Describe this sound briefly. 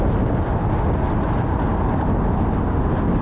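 Car driving along a road: steady tyre and road noise with a deep rumble underneath.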